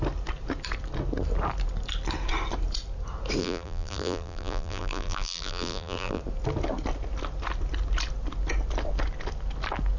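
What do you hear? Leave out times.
Close-miked person chewing and biting seafood such as baby octopus, with many quick wet smacks and crunchy clicks in an irregular stream. A steady low hum runs underneath.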